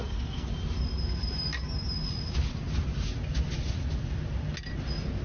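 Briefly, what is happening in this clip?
Steady low rumble of street traffic, with a few knocks of a cleaver chopping roast pork on a round wooden chopping block.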